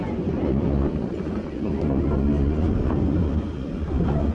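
Metre-gauge railway coaches running along the track: a steady rumble with irregular clattering knocks from the wheels over the rail joints.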